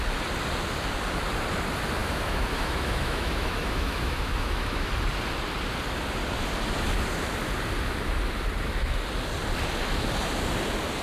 audresseles, meeresufer bei ebbe, brandungswind
am meeresufer bei ebbe, morgens, die wellenamplituden in rauschigen intervallen, dazu stetiger auflandiger wind
fieldrecordings international:
social ambiences, topographic fieldrecordings